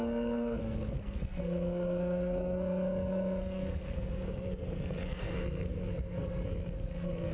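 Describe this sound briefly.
2004 VW R32's 3.2-litre VR6 engine through a non-resonated BlueFlame cat-back exhaust while driving. The engine note climbs under acceleration and drops abruptly at gear changes a few times.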